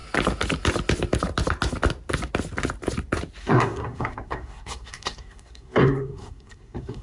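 Tarot cards being shuffled by hand: a quick run of cards flicking and slapping together, then two single louder knocks about three and a half and five and a half seconds in as the deck is handled.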